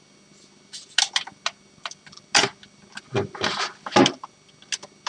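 Handling noise on a tabletop: a few light clicks, a sharp knock a little over two seconds in, a short scraping rustle, then a louder knock about four seconds in.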